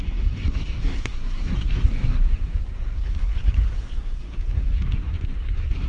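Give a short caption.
Wind buffeting the microphone of a camera on the deck of a J/33 sailboat running through rough seas, over the hiss and rush of water along the hull.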